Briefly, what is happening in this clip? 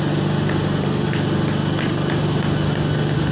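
Steady low hum of a MEMU electric passenger train.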